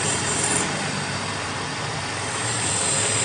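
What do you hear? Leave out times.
Wood lathe running with a steady low hum while a turning tool cuts the spinning wood.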